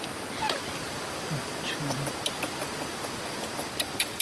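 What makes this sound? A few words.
monkey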